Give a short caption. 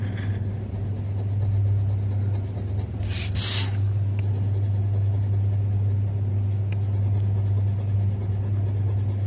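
Faber-Castell Polychromos coloured pencil (Cold Grey II) scratching across hot-press watercolour paper as fur is laid in, over a steady low hum, with a few faint clicks.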